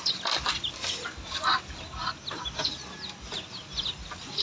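Poultry disturbed in a wooden slatted coop, giving many short high cries. Two sharp knocks sound about half a second in.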